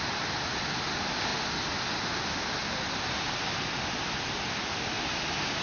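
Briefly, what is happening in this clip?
Davis Falls (Patale Chhango), a large waterfall plunging into a narrow rock gorge, rushing with a steady, unbroken noise.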